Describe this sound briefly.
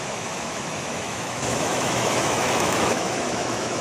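O gauge model trains running on the layout's track: a steady noise of wheels rolling on rails.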